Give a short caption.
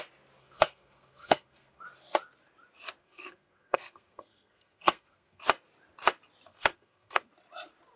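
Broad kitchen knife chopping turmeric and ginger root on a wooden cutting board: irregular sharp knocks of the blade on the board.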